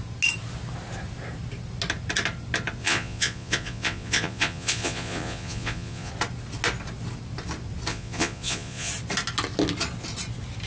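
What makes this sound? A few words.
plastic parts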